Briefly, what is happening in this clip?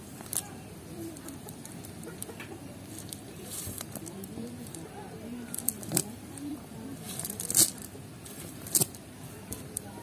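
A chicken clucking on and off in low, soft calls, with scattered sharp clicks and rustles from a cast net being handled and gathered.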